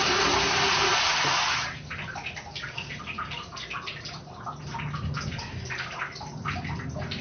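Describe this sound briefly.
Water sounds.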